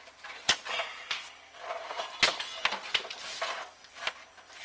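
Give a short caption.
Scrapes, rubbing and scattered sharp knocks from a chimney inspection camera being worked down a masonry flue.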